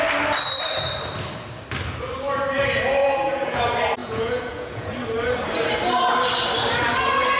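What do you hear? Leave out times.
Basketball game in a gym with a hardwood floor: a ball bouncing, with indistinct voices of players and spectators, all echoing in the large hall.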